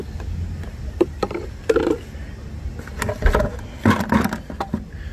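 Rustling and scattered knocks as a plastic bag of small tools and a towel are handled and set down on a mat, with two sharp knocks about four seconds in.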